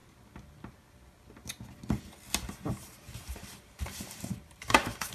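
Paper handling: a sticker pressed down on a planner page and a paper sticker book's pages picked up and leafed through, giving scattered light taps and rustles. A louder paper rustle comes about five seconds in, then a sharp tap near the end.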